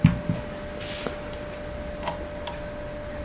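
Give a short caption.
Metal madeleine tin knocked against the countertop to tap out the excess dusting flour.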